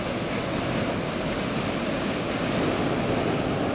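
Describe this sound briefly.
Sea surf breaking and washing among shoreline rocks.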